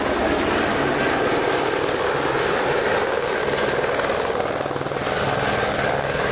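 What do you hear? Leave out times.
Eurocopter AS350 Écureuil helicopter flying with a concrete bucket slung beneath it on a long line: loud, steady rotor beat and turbine sound.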